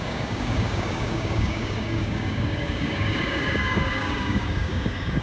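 Southern Class 377 Electrostar electric multiple unit running in along the platform, its wheels and bogies rumbling. From about halfway through, high squealing tones come in as it brakes.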